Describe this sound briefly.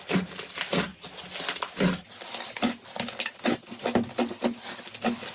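Hands pressing and poking soft glossy slime: a dense run of wet clicks and crackles as trapped air pockets pop.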